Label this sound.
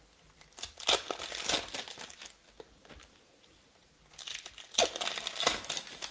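card pack wrapper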